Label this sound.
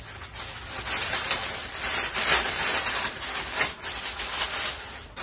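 tissue paper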